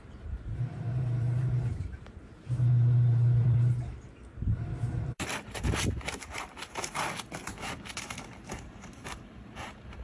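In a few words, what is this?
puppy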